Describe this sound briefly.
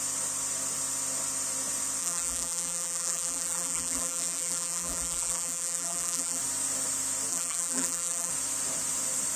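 Sculpfun diode laser engraver running a cut in plywood.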